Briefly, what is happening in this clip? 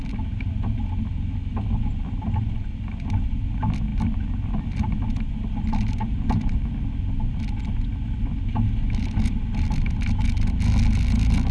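Side-by-side UTV engine running with a steady low drone as it drives a rocky trail, tyres crunching over stones and gravel.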